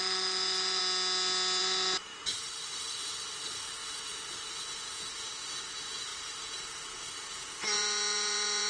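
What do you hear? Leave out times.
Sandblasting in a blast cabinet: the steady hiss of the blast gun over a steady humming drone. The hum's pitch changes abruptly several times.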